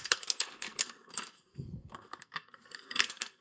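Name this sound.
plastic bag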